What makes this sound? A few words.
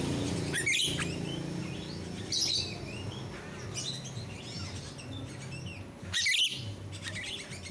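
starling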